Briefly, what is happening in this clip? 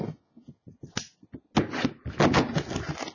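Plastic shrink wrap being torn and crinkled off a factory-sealed trading-card box.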